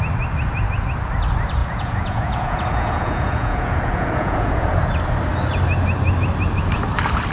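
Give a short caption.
Outdoor pond-side ambience: a steady low rumble with faint short runs of quick high ticks.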